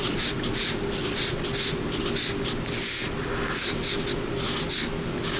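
Sharpie permanent marker writing digits on paper: a series of short scratchy strokes, one or two a second.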